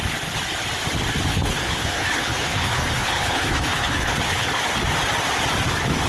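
Cyclone-force wind rushing steadily through trees, leaves and branches thrashing, with gusts buffeting the microphone. The strongest gust comes near the end.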